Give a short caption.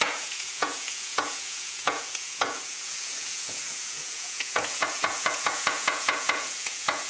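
Chef's knife cutting pineapple on a wooden cutting board.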